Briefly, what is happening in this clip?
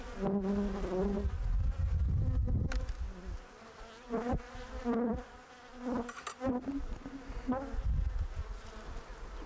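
Honeybees buzzing close over an open hive, their wing tones rising and falling as single bees fly past, with a few knocks.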